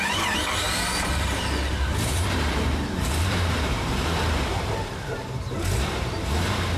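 Car engine revving, with a rushing whoosh of noise and a few low, evenly spaced thumps, fading near the end.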